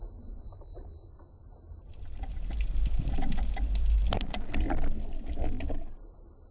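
Underwater rumble of water moving against the camera, with a cluster of sharp clicks and knocks from about one and a half to five and a half seconds in, the loudest a single sharp knock about four seconds in.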